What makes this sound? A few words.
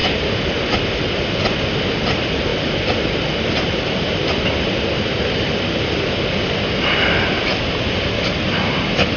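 fire steel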